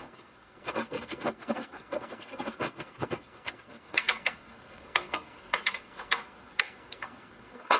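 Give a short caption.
Hand tools and metal parts clinking and knocking in an irregular run of sharp strikes as a rusty small petrol-engine water pump is dismantled: a wrench and screwdriver work at its rusted fastenings and parts are set down on the bench.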